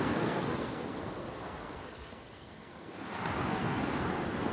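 Wind buffeting the microphone outdoors: a rushing noise that swells in two long gusts, the second coming about three and a half seconds in.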